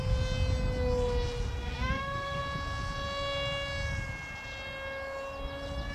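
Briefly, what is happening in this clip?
Buzzing whine of a radio-controlled foam model jet's electric motor and propeller in flight, rising and falling in pitch as the throttle changes.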